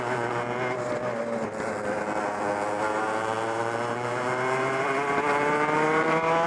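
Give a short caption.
Two-stroke racing kart engine heard onboard at full race pace, running loud and high-revving.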